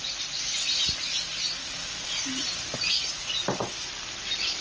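Flour-battered shrimp deep-frying in hot oil in a wok: a steady sizzle with crackling, plus a couple of brief clicks a little before the end.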